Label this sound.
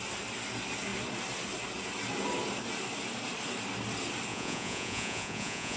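background noise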